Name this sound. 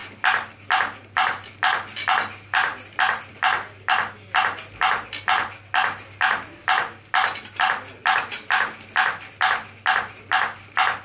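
ping pong ball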